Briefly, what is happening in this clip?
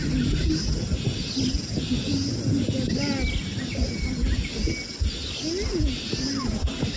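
Outdoor field ambience.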